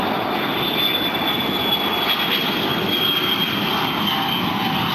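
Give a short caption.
Beriev Be-200 jet amphibian's two D-436TP turbofan engines at take-off power as it climbs out low overhead.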